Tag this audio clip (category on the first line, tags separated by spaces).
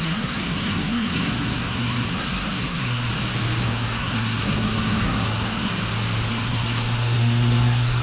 Soundscapes > Nature
alice-holt-forest field-recording meadow natural-soundscape nature phenological-recording raspberry-pi soundscape